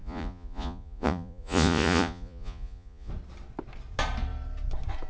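Scattered taps and clunks of a thin sheet-metal panel being handled and screwed in place, with a short louder burst of noise about two seconds in.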